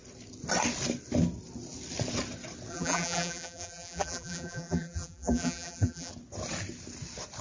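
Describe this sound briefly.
Hands kneading an oiled dough of potato and cooked semolina in a stainless steel bowl. The dough gives irregular soft squelches and slaps, with now and then a knock against the metal bowl.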